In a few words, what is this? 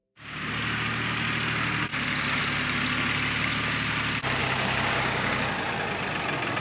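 tractor engine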